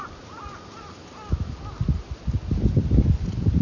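A crow cawing in a quick run of short calls, fading out after about two seconds. From about one and a half seconds in, louder irregular low thumps and rustling close to the microphone take over.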